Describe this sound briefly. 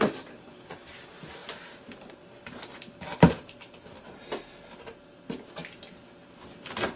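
Packing tape on a cardboard box being slit along its seam.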